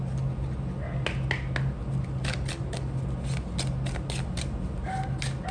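Tarot card deck handled and shuffled by hand: a run of dry card clicks that starts sparse and grows busier about halfway through, over a steady low hum.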